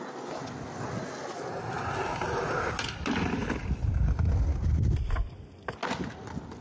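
Skateboard wheels rolling over a court, then the tail pops and the board snaps onto a concrete ledge about three seconds in. The board scrapes along the ledge, then lands back on the concrete with a sharp smack about six seconds in, the loudest sound here.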